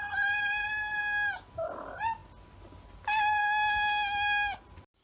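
Two long, drawn-out cat meows, each about a second and a half and held at an almost flat pitch, with a short rough sound and a brief rising chirp between them.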